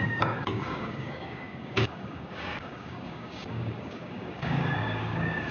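Kitchen knife slicing calamansi on a wooden cutting board, then the pieces and a spoon going into a ceramic bowl: a few sharp knocks and clinks, the loudest about two seconds in, over a faint steady hum with a thin high tone.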